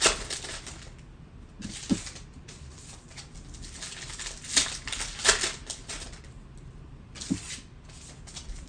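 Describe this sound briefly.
Plastic wrappers of 2019-20 Clearly Donruss basketball card packs being torn open and crinkled, with a stack of cards handled and flicked through by hand: irregular sharp crinkles, snaps and rustles.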